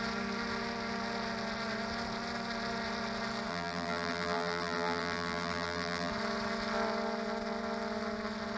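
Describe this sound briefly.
Multirotor drone's motors and propellers running steadily, a hum with a steady whine above it, heard close up from the drone's own onboard camera.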